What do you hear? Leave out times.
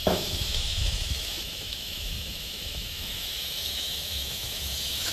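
A whole palometa set down on a hot propane grill grate.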